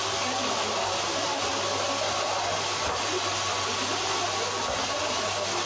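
Samsung SC4140 canister vacuum cleaner running steadily with a steady whine while its floor nozzle is pushed over carpet. Two brief knocks come about three and five seconds in.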